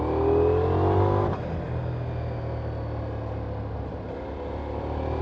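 2023 Ducati Diavel V4's 1158 cc V4 engine under throttle, heard from the rider's seat. The revs climb for about a second and a half, drop sharply, run steadier, then climb again near the end.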